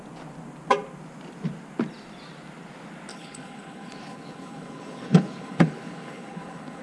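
Driver's door of a Mercedes-Benz W204 C-Class estate being opened: two sharp clicks about three quarters of the way in as the handle is pulled and the latch releases. Earlier there is a short pitched sound about half a second in and two softer knocks, over a steady street background.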